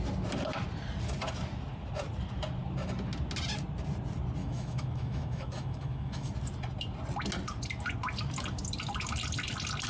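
Engine coolant draining from an opened radiator petcock drain valve, falling into a bucket below as irregular drips and a thin trickle.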